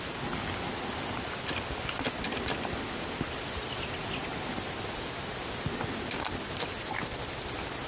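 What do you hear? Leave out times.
Crickets chirring in a steady, high, continuous buzz, with a few sharp clicks scattered through.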